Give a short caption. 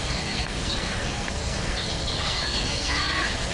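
Small birds calling and chirping, many short high calls, some gliding, over a steady low outdoor rumble, with a couple of faint clicks.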